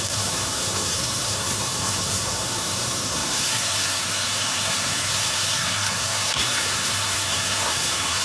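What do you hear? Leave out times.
Steady stovetop cooking hiss of boiling water and a wok of vegetables frying as half-cooked noodles go in, over a faint steady hum.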